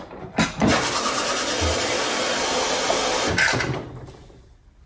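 Refrigerator door water dispenser running into a glass jar: a click near the start, about three seconds of steady pouring water, then another click as the flow stops.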